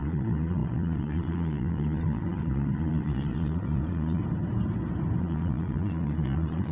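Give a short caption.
Steady low-pitched cabin noise of a jet airliner on its approach to land, with the engines and airflow heard from a window seat inside the cabin.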